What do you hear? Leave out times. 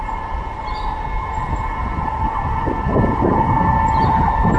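Distant freight train hauled by diesel locomotives approaching.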